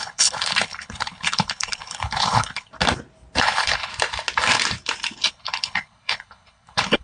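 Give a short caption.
Plastic snack wrapper being handled and crumpled, crinkling in irregular bursts.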